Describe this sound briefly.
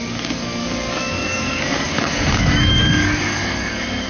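Radio-controlled Spitfire model's motor running at take-off power as the plane rolls across grass and lifts off.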